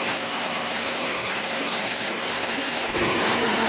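Heavy rain falling steadily on palm fronds and foliage. About three seconds in the sound turns fuller as rainwater pours off the edge of a plastic sheet.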